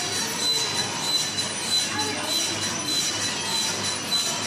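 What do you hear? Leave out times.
Milk separator machine running with a steady high-pitched whine over a continuous mechanical rattle.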